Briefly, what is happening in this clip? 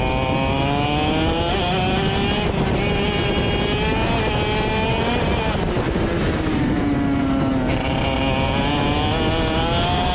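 IAME X30 125cc two-stroke kart engine at racing speed, heard onboard.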